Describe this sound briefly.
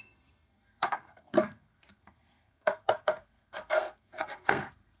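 A hand tool scraping and gouging at a thin wooden board in a run of short strokes.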